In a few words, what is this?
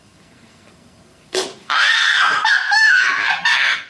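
woman's voice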